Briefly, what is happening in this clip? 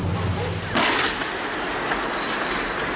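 Shell explosions striking a stone bridge, recorded on a camcorder.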